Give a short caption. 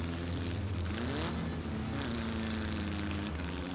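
Engines of several stock four-cylinder demolition derby cars running and revving together, their pitches rising and falling over a steady low drone.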